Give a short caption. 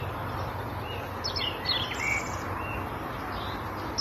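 Songbirds chirping and trilling over a soft outdoor hiss.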